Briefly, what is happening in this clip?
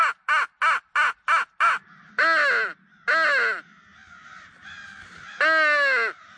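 Mouth-blown crow call sounding a run of loud, harsh caws in series of three to seven, some quick and clipped, some drawn out, with short pauses between the series. Fainter caws come in some of the gaps.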